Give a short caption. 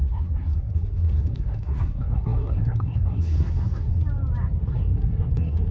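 Bus engine and road rumble heard inside the cabin, steady and low, under a recorded onboard announcement voice.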